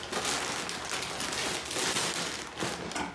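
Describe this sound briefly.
Thin clear plastic bag crinkling and rustling in irregular surges as hands grip, pull and work it open.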